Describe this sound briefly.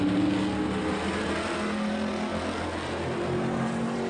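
A field of street stock race cars racing on an oval, several engines at once revving up and down as they go through the turns and along the straights. The pitch of the engines rises and falls repeatedly.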